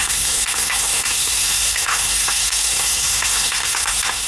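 Chopped onion frying in olive oil in a cast-iron pan over low-to-medium heat: a steady sizzling hiss with frequent small crackling pops. Near the end, a wooden spoon starts stirring the onion.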